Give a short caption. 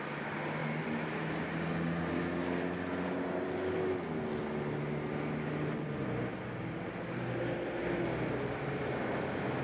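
Boeing 787-9 Dreamliner's jet engines on landing approach: a steady rushing drone with engine tones that slide up and down.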